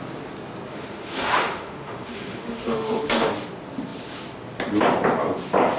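Wooden bakery trays and boards being shifted and set down while dough pieces are laid out, three short scraping swishes, the last one the loudest, with faint voices in between.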